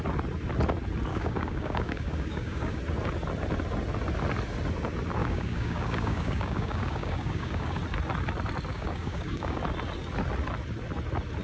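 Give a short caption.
Wind buffeting the microphone over a steady rumble of engine and road noise from a vehicle riding along in traffic.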